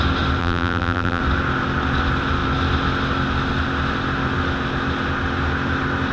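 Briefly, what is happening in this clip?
ATV engine running steadily while riding, a steady high whine above the low engine note.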